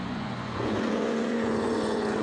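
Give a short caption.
Porsche 911 flat-six engines, a GT3 road car, a 935 K3 race car and a 911 R, accelerating hard one after another, each engine note rising in long sweeps and dropping at the gear changes.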